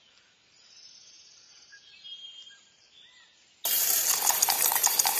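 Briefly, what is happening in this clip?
Wet concrete sloshing and pouring from a toy cement mixer's tilted drum, a rhythmic churning noise in two stretches.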